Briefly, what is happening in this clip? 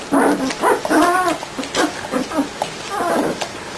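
Nine-day-old German shepherd puppies squeaking and whimpering while they nurse, as the litter jostles for teats.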